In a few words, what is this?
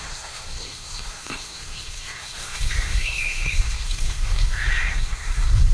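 birds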